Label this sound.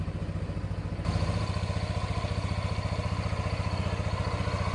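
scooter engine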